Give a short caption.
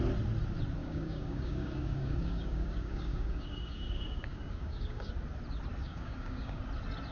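City street traffic: a steady low rumble of car engines and tyres.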